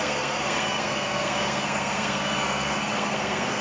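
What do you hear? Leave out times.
Rubber extrusion and microwave vulcanization line running: a steady mechanical drone with several hum tones and a faint high whine that comes and goes.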